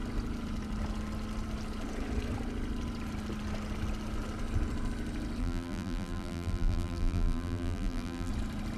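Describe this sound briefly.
Boat motor running steadily at trolling speed, a constant hum.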